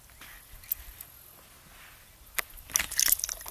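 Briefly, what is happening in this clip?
A small bass being handled and unhooked by hand.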